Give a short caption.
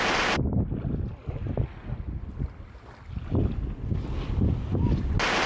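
Outboard motor running steadily at speed, a constant hum over the rush of the boat's wake and wind.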